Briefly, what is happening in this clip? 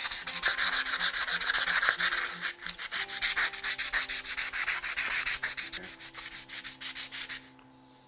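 Hand-sanding the English oak handle scales of a screwdriver on a sheet of fine, final-grit sandpaper.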